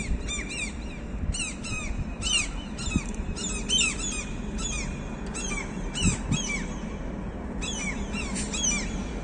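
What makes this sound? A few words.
bird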